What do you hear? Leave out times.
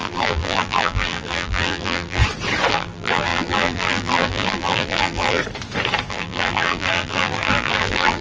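Corded handheld massager worked over the back, its head rubbing against skin and fabric in quick, rhythmic rasping strokes.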